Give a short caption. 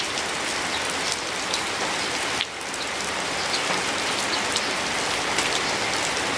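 Steady rain falling on leaves, a dense patter of countless separate drops.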